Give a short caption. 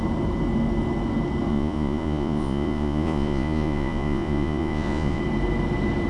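Bombardier Class 378 Electrostar electric train heard from inside while running between stations: a steady rumble of wheels on rail with a steady high whine, plausibly from the traction motors.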